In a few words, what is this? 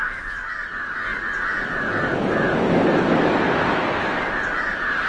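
crow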